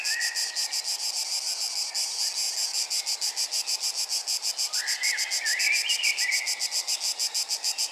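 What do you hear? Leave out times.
A steady, high-pitched, rapidly pulsing trill of insects such as crickets.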